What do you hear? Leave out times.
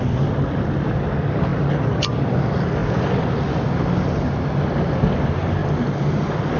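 Wind buffeting the microphone and choppy water lapping against a kayak hull, a steady rushing noise.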